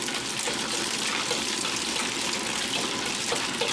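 Shredded dried scallops frying in a wok of hot oil: a steady, crackling sizzle.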